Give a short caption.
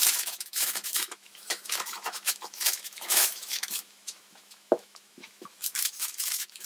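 Plastic vacuum-bag film crinkling and rustling in irregular bursts with short pauses as it is handled and pulled back by hand, with a few brief clicks. A faint steady hum lies underneath.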